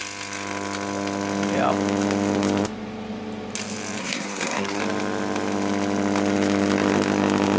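Neon sign transformer switched on with a click and driving its high-voltage arc: a loud mains buzz with a hissing sizzle over it. About two and a half seconds in, the sizzle drops out for roughly a second while the hum carries on, then returns. With its shunt removed, the transformer is drawing about ten amps, about twice the power it should.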